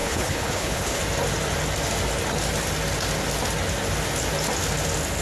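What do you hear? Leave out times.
Food sizzling in a pan: a steady crackling hiss, with a few faint knife taps on a wooden cutting board as a poblano pepper is sliced into rings.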